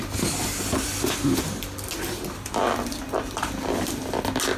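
Cardboard box being opened by hand: scattered scrapes, rustles and tearing of paper and cardboard, with a sharp click near the end.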